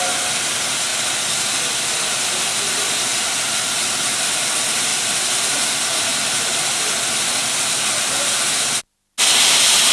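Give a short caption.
16A class Garratt steam locomotive standing in steam, with escaping steam making a steady hiss.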